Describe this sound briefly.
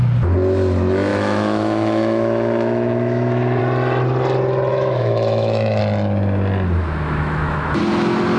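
Cars accelerating past one after another, their engines rising in pitch through each gear and dropping at every upshift.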